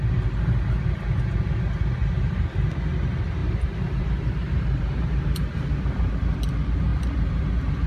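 Steady low rumble of a vehicle's running motor, with a brief high-pitched cry at the very start and a few faint clicks of a metal dental scaler working on a small dog's teeth.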